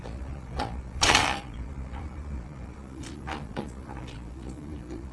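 Small fridge door and handle rattling and knocking as a cat paws and tugs at it, the door not opening. One louder clatter about a second in, then several light clicks.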